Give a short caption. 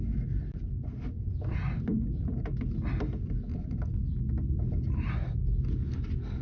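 Close handling noises of a clear reinforced hose and plastic fittings being pushed and clamped onto a grey water tank: scattered light clicks and rubbing.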